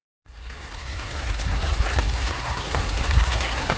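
Outdoor ambient noise: a steady rush with a low rumble, fading in about half a second in after silence, with a few faint ticks.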